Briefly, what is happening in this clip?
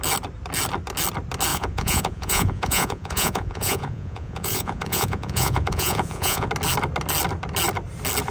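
Hand ratchet wrench clicking in quick, even runs as bolts are undone.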